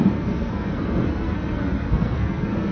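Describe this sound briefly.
Steady low rumble inside a regional passenger train carriage as the train runs along the track.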